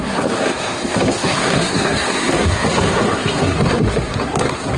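River water rushing and splashing around a wooden river raft, with wind buffeting the microphone.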